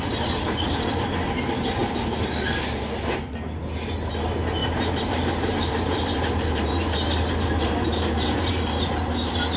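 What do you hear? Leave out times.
Shantui crawler bulldozer working: heavy diesel engine running steadily with the squealing and clanking of its steel tracks.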